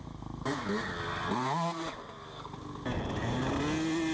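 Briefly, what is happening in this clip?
KTM 150SX two-stroke dirt bike engine revving up and down again and again as the throttle is worked on and off.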